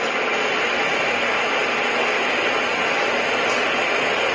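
Steady hiss, with two faint brief ticks, one about a quarter second in and one near the end.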